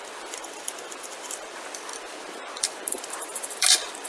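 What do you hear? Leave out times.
Small plastic and brass fittings handled in gloved hands: faint scattered clicks.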